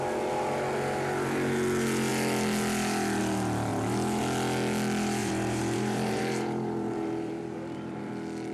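Jet sprint boat engine running hard at high revs, with a loud hiss of spray over it. The engine pitch dips briefly a little after three and a half seconds in and climbs again. The hiss drops away about six and a half seconds in while the engine keeps running.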